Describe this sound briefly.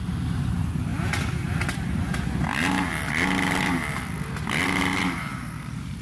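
Cruiser motorcycle engine running steadily along with other motorcycles, with wind rush.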